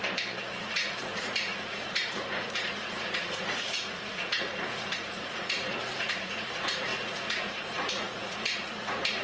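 Metal shaper running a finishing pass across a cast part: a steady motor hum with a sharp clack on every stroke of the ram, a little under two strokes a second.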